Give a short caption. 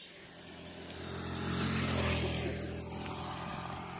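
A motor vehicle driving past on the road.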